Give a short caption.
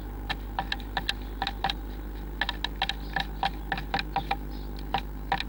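Blue tit pecking and tapping at the wood inside a nest box.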